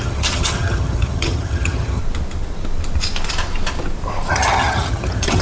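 Light clicks and taps of hands fitting a steel awning mounting bracket to a roof rack, then a quick run of sharper clicks, about three a second, near the end. A low steady hum lies underneath.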